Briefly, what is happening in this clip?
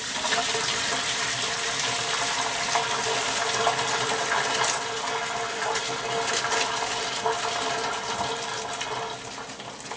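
Pot of cooked farfalle and its hot cooking water poured out into the sink to drain.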